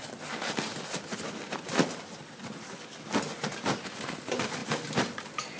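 Paper towel rustling and scraping against wire cage bars as it is pushed through them, with irregular sharp ticks from the bars, the sharpest about halfway through.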